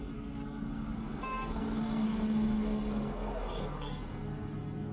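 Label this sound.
truck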